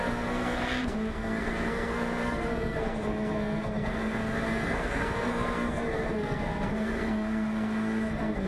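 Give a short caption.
Peugeot 206 Group A rally car's four-cylinder engine running hard, heard from inside the cabin.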